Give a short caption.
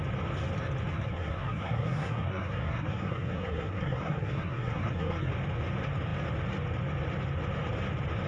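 A river ferry's engines running under way with a steady low drone, heard from the passenger deck.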